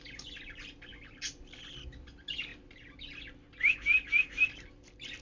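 Budgerigars chattering with rapid short chirps, then four quick rising chirps in a row about three and a half seconds in, the loudest part, over a faint steady hum.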